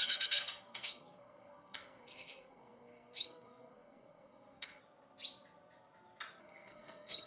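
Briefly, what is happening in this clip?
Female prinia (prenjak) calling.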